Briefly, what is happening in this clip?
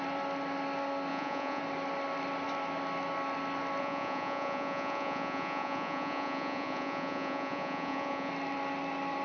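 Tractor-driven Teagle Tomahawk 8500 bale processor running steadily at one pitch as it blows chopped straw bedding, a steady machine whine over a rushing noise.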